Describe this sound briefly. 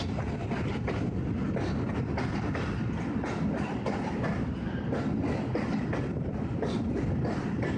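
Pakistan Railways rail car running along the track, heard from on board: a steady rumble of the wheels with irregular clickety-clack over the rail joints.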